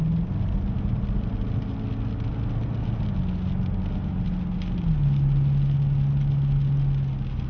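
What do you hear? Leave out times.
Chevrolet Camaro SS pace car's V8 engine heard from inside the cabin at speed. Its pitch climbs and drops in steps several times as the car accelerates and lifts through the lap.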